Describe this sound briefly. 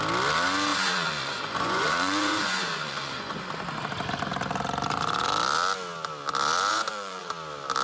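Suzuki GT380's inline three-cylinder two-stroke engine revved several times at standstill, each throttle blip rising and falling in pitch.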